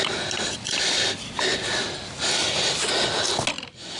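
Felling wedges being driven into the cut of a large dead ash tree: several sharp knocks, the loudest near the end, with stretches of rustling noise between them.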